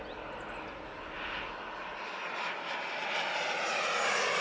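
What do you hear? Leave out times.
Airbus A320 jet airliner on landing approach flying over, with a steady jet roar and a thin engine whine falling slowly in pitch.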